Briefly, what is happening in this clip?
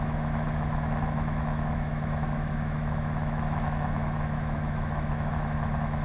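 Czech Sport Aircraft PS-28 Cruiser's Rotax 912 engine and propeller running at a steady power setting, a constant drone that holds one pitch.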